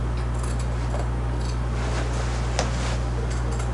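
Scissors cutting through denim around a jeans back pocket: a series of faint snips, one sharper near three seconds in, over a steady low hum.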